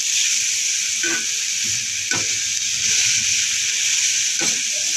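Shredded cabbage, carrot and capsicum sizzling in hot oil in a kadai while a perforated metal spatula stirs and tosses them, scraping against the pan three times.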